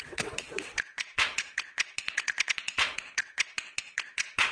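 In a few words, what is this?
clicking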